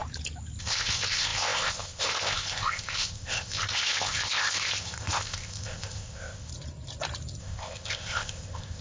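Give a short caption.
Hands sloshing and splashing through shallow muddy water while groping for fish, in irregular bursts.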